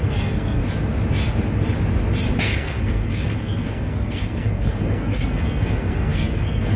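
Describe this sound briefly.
The pneumatic system of a sliding RF-shielded MRI door, as the door closes and seats in its frame.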